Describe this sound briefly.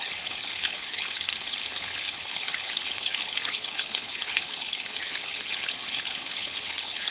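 Small waterfall splashing into a shallow pool and brook: a steady rush of falling water with trickling. A cicada's steady high-pitched drone runs over it.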